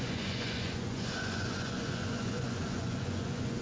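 A person breathing audibly through the nose: a short breath, then a longer one of about a second and a half, over a steady low room hum.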